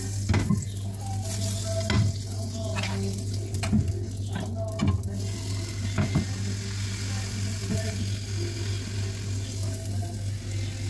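Fat and pancake batter sizzling in a hot nonstick frying pan, with a few sharp clicks and knocks of a spatula and ladle against the pan and the steel mixing bowl.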